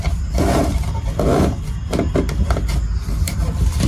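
Plastic dome security camera being turned by hand in its ceiling mount: short, irregular rubbing and scraping strokes with small clicks as the housing is rotated to adjust its angle.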